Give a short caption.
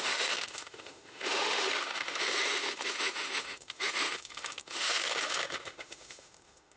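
Small white decorative pebbles poured by hand into a concrete plant pot, clinking and rattling against each other and onto the soil in several bursts.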